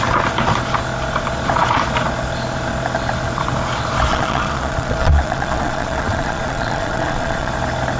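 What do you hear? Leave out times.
A faint, steady hum.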